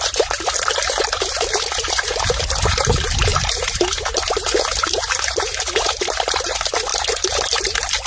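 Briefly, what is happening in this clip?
Water falling without pause into a full stone water basin (sugwak), a continuous splashing trickle with an uneven low rumble underneath.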